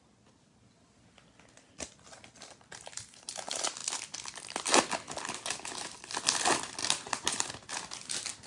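A Topps Chrome trading-card pack wrapper being crinkled and torn open by hand: a dense crackling that starts about two and a half seconds in, after a single click.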